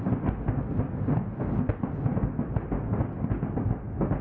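Fireworks grand finale: aerial shells launching and bursting in a rapid barrage, the booms coming so fast they run together without a pause.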